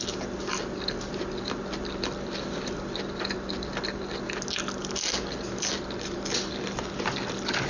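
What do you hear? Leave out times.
Close-miked chewing and biting of fast food, with sharp crunches and clicks scattered throughout.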